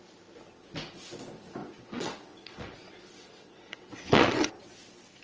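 Kitchen handling noise: a handful of light knocks and bumps, then a louder, longer bang about four seconds in, like a cupboard door or drawer.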